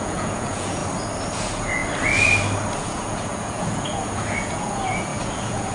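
A few short bird chirps, the loudest about two seconds in, over a steady low hum and faint background noise.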